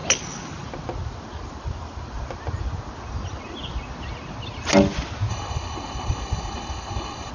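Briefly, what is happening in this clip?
A golf iron striking a ball on a range swing.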